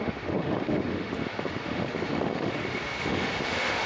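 Boeing 737-800 airliner's CFM56 jet engines running as the plane rolls along the runway: a rough, crackling rumble with a steady high whine, growing louder toward the end as it nears.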